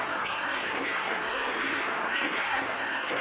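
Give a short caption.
Continuous din of gunfire with a few sharper shots standing out, overlaid by screaming and shouting voices.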